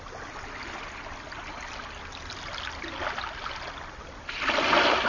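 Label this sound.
water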